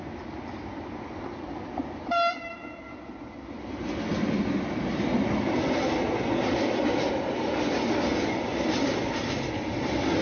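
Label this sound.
freight train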